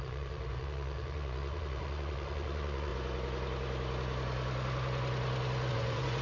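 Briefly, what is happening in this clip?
Farmall 806's six-cylinder diesel engine running steadily as the tractor pulls a side-delivery hay rake.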